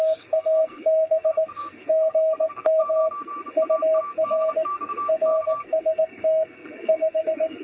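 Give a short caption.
Morse code (CW) heard over a ham radio receiver: a single beeping tone keyed on and off in short dots and longer dashes, over a steady background of receiver hiss.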